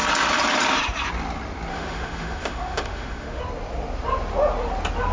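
Honda motorcycle's electric starter cranking and the engine catching, the cranking stopping about a second in, then the engine idling with a steady low rumble; the owner suspects a worn-out starter clutch. A dog barks faintly in the background.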